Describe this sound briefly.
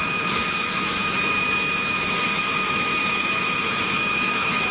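Aero L-39 Albatros jet trainer's turbofan engine idling on the ground: a steady rushing sound with a constant high-pitched whine that does not change.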